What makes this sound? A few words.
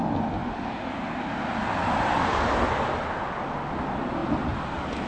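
car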